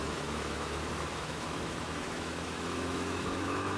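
Single-cylinder Yamaha Ténéré 250 motorcycle engine running under steady wind and road noise on the onboard microphone. The engine pitch rises a little near the end as the bike gathers speed.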